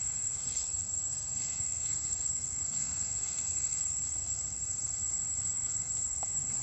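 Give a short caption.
Steady high-pitched drone of insects in the trees, one unbroken tone, with a few short sharp clicks.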